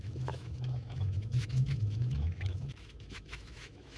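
Hands working with cardboard, fabric and a hot glue gun make scattered light clicks and crinkles over a low rumble. The rumble dies away about three seconds in.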